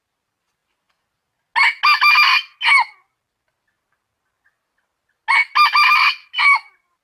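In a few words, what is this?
rooster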